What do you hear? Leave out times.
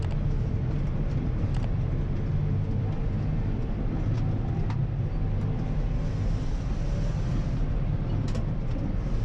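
John Deere 6125R tractor engine running steadily under load while cultivating, heard from inside the cab. Occasional short clicks and rattles sound over the drone.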